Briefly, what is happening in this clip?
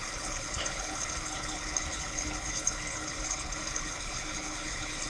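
Toilet tank refilling after a flush: water running in through the fill valve with a faint, steady hiss.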